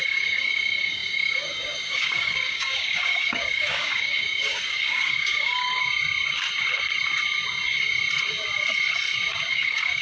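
Night chorus of insects and frogs: a steady high-pitched insect trill, with short frog calls now and then. One sharp click about three and a half seconds in.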